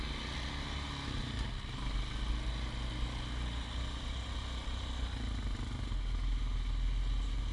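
Honda Foreman 450 ATV's engine running under way on a dirt trail, its note climbing at the start and then holding fairly steady.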